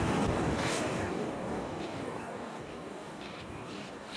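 Ocean surf washing in around the wader, a wave rushing loudest at the start and then fading away as it recedes.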